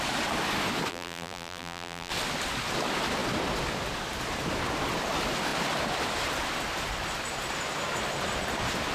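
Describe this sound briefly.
Waves washing onto a beach in a steady, swelling rush, with wind buffeting the microphone.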